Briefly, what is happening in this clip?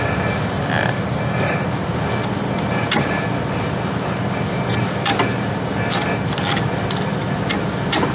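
A hand fin comb raked through the bent fins of a reach-in freezer's condenser coil.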